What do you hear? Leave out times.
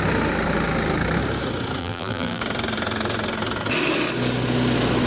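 Mahindra 575 DI tractor's diesel engine running as it pulls a trailer loaded with earth through soft ground, its speed rising and falling.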